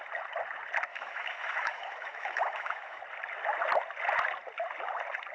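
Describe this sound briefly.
Double-bladed paddle strokes splashing into the sea.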